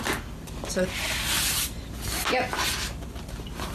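Stiff rustling and a short knock as a diamond painting canvas is handled and turned over.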